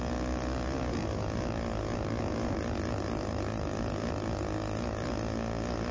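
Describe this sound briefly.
A racing kart's single-cylinder engine heard from on board, running hard around the dirt track with its pitch rising and falling through the turns, under wind and track noise.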